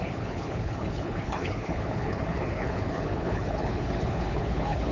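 Diesel locomotive engine idling, a steady low drone.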